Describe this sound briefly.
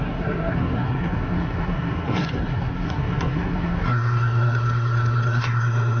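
Tractor engine running steadily at a constant note to drive a PTO-powered hydraulic log splitter.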